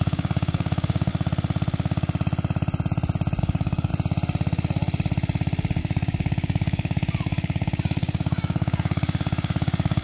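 Small engine-driven water pump running steadily with a fast, even putter, pumping water out of the pond.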